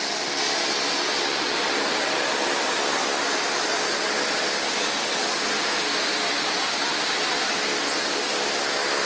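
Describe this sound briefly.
Twin-engine turboprop's engines running close by as the plane taxis: a loud, steady turbine whine over the drone of the propellers.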